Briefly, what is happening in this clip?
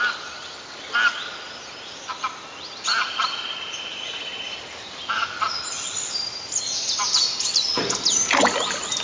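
Several birds chirping and calling, with quick repeated notes and a few short held whistles.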